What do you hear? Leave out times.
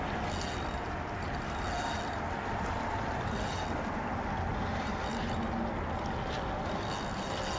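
Steady wind rushing on the microphone over small waves washing against shore rocks, with a few short bursts of a spinning reel being wound as a hooked fish is reeled in.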